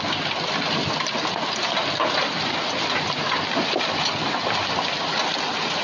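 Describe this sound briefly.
Heavy rain falling on a lawn, a concrete walk and puddles: a steady hiss with scattered sharp taps.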